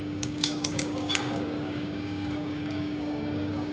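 Gym equipment clinking: a quick run of light metallic clicks in the first second and a half, then a steady hum of the gym with one constant low tone.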